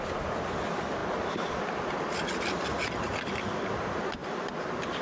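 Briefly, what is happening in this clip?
Steady rush of a flowing river, with scattered small clicks and scrapes of grit and rock being worked out of a rock crevice into a gold pan.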